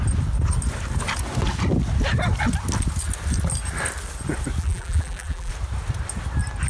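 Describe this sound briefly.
An American Pit Bull Terrier puppy tussling with a large rubber ball on grass: scuffling and knocks from the ball.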